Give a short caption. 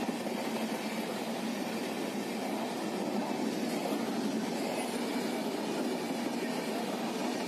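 Indian Railways passenger coaches rolling past along the platform: a steady rumble of wheels on the track, even throughout, with no horn.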